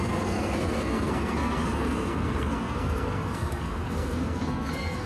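Steady outdoor street noise of road traffic, a low even rumble without a break, with a few faint high chirps near the end.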